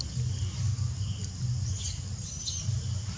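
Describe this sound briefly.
Outdoor ambience: insects droning steadily, one of them pulsing at an even pace, with a few short bird chirps and clicks over a continuous low rumble.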